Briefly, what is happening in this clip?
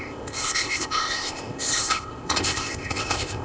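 Steel kitchen utensils clinking and scraping against each other.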